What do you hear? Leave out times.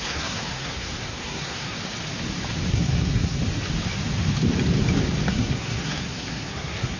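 Heavy thunderstorm rain falling steadily.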